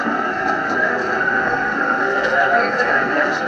Sound effects > Vehicles
tram sounds emmanuel 16
tram, 23